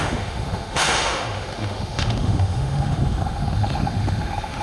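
Narrow-gauge steam locomotive 99 4801 moving off slowly: two loud exhaust chuffs of steam about a second apart, then a steady low rumble of the locomotive running on.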